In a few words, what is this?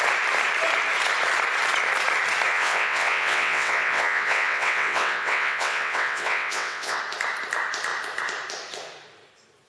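audience applause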